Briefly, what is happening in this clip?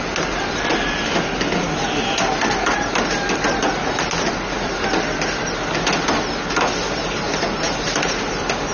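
Birds calling from the trees, with many short, sharp clicks scattered throughout over a steady background hum.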